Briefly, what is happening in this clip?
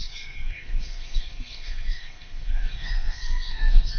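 Birds chirping and singing, with many short calls and a few longer gliding whistles, over a steady low rumble.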